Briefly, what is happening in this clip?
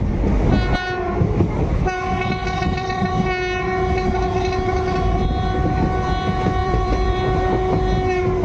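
Train horn sounding in several blasts over the steady running noise of the train, heard from inside a moving carriage.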